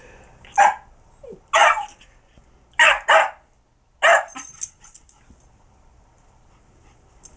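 Min pin/Jack Russell cross puppy giving five short, sharp barks in quick succession over about four seconds, aimed at a cat hiding under the bed during play.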